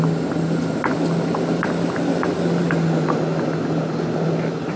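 A basketball bouncing on a hard outdoor court, about six bounces that come quicker and quicker as it settles, over a steady low hum.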